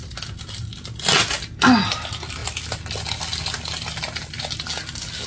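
Cosmetic packaging crinkling and rustling as it is handled, in small crackles, with one loud, sharp rustle about a second in.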